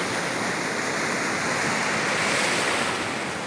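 Sea surf breaking and washing up the sand in a steady rush, which swells about two to three seconds in and then eases.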